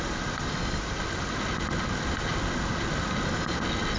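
Electric scooter rolling along a paved street: a steady low rumble of tyre and wind noise, with several sharp clicks or knocks at irregular moments.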